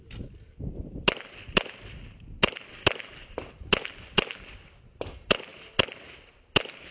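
Semi-automatic pistol fired in a rapid string of about fourteen shots, roughly two a second, starting about a second in.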